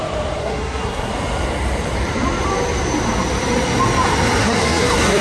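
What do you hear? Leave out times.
JR West electric train approaching and running past along the platform.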